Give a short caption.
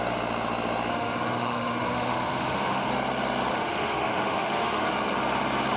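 Mahindra Arjun Novo 605 tractor's diesel engine running steadily under heavy load as it drags a 9×9 disc harrow slowly in a low gear.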